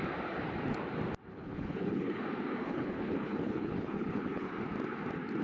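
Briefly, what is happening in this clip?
Twin GE CF6-80C2 turbofans of a Boeing 767-300 freighter at takeoff thrust during the climb-out.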